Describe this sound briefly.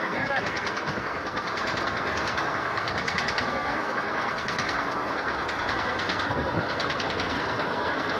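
A home-built flywheel machine running: a large spoked wheel driven through a crank and connecting rod, giving a steady, loud mechanical clatter and knocking.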